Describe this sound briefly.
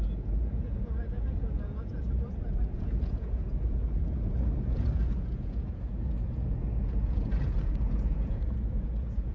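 Vehicle driving along a rough sandy desert track: a steady low rumble of engine and tyres that holds at the same level throughout.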